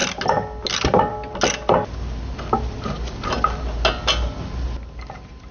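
Metal tools and hardware clinking during brake caliper removal: three sharp clanks that ring briefly in the first two seconds, then lighter scattered clicks and rattling.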